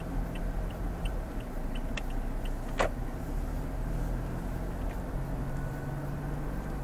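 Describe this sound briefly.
Inside the cabin of a 2022 Toyota Fortuner GR-S, its 2.8-litre four-cylinder turbo-diesel hums steadily over road rumble as it drives through the city.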